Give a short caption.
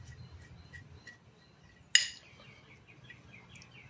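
A metal spoon clinks sharply against a ceramic plate while scraping seeds out of grilled jalapeño halves.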